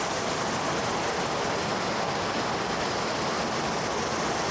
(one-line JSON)
{"title": "Yumean Gate, 埔里鎮成功里 - River Sound", "date": "2016-05-18 13:44:00", "description": "River Sound\nZoom H2n MS+XY", "latitude": "23.96", "longitude": "120.89", "altitude": "435", "timezone": "Asia/Taipei"}